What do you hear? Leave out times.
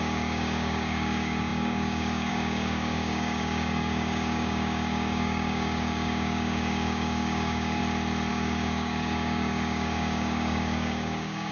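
A machine running steadily and loudly.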